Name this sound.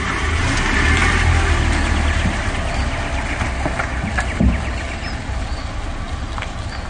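vehicle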